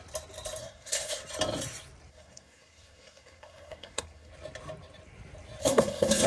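Metal clicks, scrapes and rattles from handling a Campy Gear 2-in-1 portable propane heater as a small propane canister is screwed into its base, with a louder clatter near the end.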